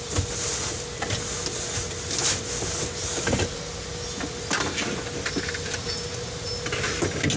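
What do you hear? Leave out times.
A cloth wiping over a truck's dashboard, with irregular knocks and bumps as things on it are touched and moved, over a steady hum.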